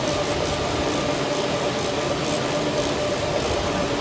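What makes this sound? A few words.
strapping tensioner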